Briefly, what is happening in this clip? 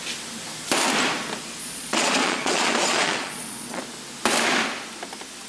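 Rolls-Royce power steering rack housing banged end-down on a steel workbench.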